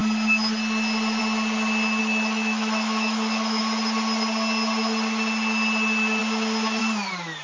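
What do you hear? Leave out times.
Electric random orbit sander switched on and spinning up.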